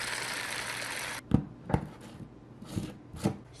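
Dry, granular seasoning pouring from a bag into a plastic blender cup: a steady hiss that stops suddenly about one and a half seconds in. Then come a few light knocks.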